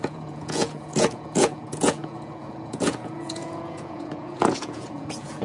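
Chef's knife chopping through cabbage onto a plastic cutting board: about eight sharp, unevenly spaced strikes, over a steady low hum.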